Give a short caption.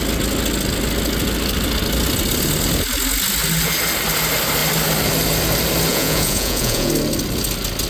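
1954 Ford Jubilee tractor's four-cylinder gasoline engine running steadily just after being started. Its speed rises and falls a little as the governor moves the throttle in and out.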